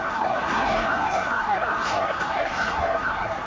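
A siren-like tone that slides down in pitch over and over, about twice a second, below the level of the lecturer's voice.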